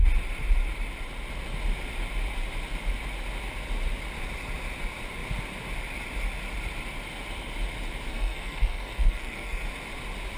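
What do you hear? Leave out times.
Spring water rushing and splashing steadily down a cascade of mossy boulders.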